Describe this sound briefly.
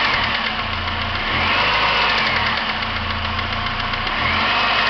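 1999 Pontiac Grand Am SE's 2.4-litre Twin Cam four-cylinder engine running warm.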